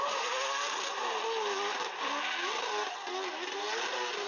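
Drift car's engine revving up and down over and over as the car slides through a corner, over a steady hiss of noise.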